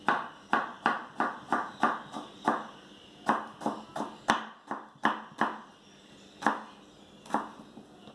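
A kitchen knife slicing through a raw Thai eggplant and tapping onto a wooden cutting board, in a steady rhythm of about two to three strokes a second.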